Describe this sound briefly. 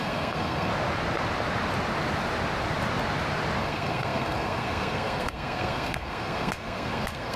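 Batoning: a wooden baton strikes the spine of a fixed-blade knife set into a stick of firewood, driving the blade down to split the wood.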